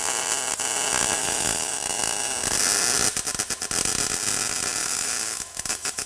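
Arc welding on thin automotive sheet steel: a steady crackling, buzzing hiss as new patch pieces are finish-welded into a rusted unibody subframe mount. The arc breaks briefly near the end.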